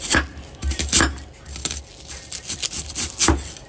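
Kitchen knife slicing through a white onion and hitting a wooden cutting board: three sharp chops, with lighter cuts between them.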